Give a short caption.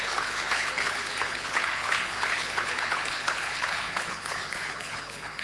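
Audience applauding.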